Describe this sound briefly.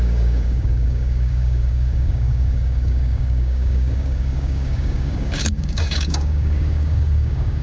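Four-by-four's engine running steadily in a low, even drone while the vehicle crawls through deep snow.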